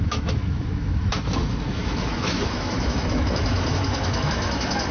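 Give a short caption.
Running rumble of an Amfleet I coach on the move.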